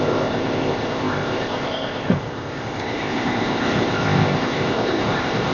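Steady running noise of a powered-up Baltimore Metro heavy-rail subway car, a hum with several steady tones; it drops briefly about two and a half seconds in, then comes back up.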